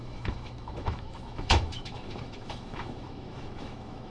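A few light clicks and knocks, with one loud thump a little under two seconds in, over a steady low hum.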